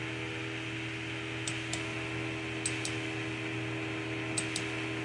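Computer mouse clicks: three pairs of quick, sharp clicks about a second apart, over a steady low hum.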